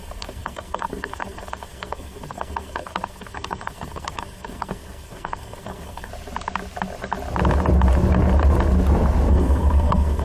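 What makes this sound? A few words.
rain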